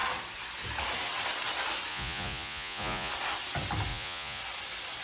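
Fresh lupini clams tipped into a hot frying pan of olive oil and garlic: a sudden loud burst of sizzling as they hit the oil, settling into a steady sizzle as they cook.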